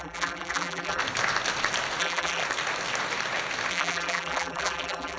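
Audience applauding: dense clapping from a large crowd that swells over the first second and begins to fade near the end.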